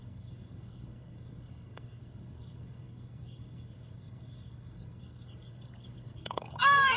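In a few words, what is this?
golf putt, cheer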